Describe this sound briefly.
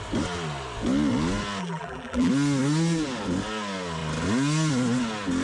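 Husqvarna enduro motorcycle engine revved in quick repeated bursts.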